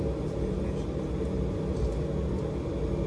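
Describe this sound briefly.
Cabin noise of an Embraer E190 taxiing, heard from a window seat behind the wing: a steady low rumble from its General Electric CF34 engines and the rolling airframe, with a low steady hum and a few faint ticks.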